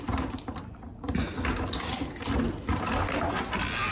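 Keys jangling, with a quick run of irregular clicks and rattles that picks up about a second in.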